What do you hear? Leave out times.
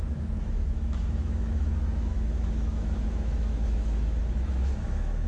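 Steady low rumble of a moving vehicle.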